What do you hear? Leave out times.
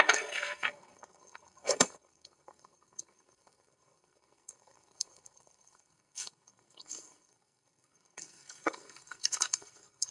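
A spoon stirring and scraping in a metal kadai of simmering fish curry, heard as separate clinks and scrapes with quiet gaps between.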